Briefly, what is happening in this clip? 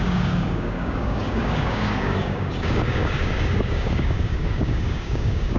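Motor vehicle running on the road.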